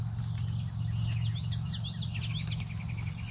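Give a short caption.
Birds singing repeatedly, short chirped and trilled phrases again and again, over a thin steady high tone and a steady low rumble.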